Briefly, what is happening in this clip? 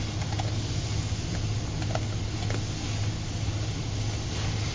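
Steady low drone of a ship's engine running, even throughout, with faint scattered clicks of a dog chewing meat.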